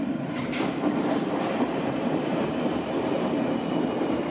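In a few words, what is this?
tube train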